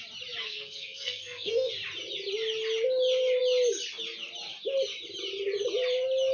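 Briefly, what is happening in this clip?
A caged puter pelung dove cooing over and over.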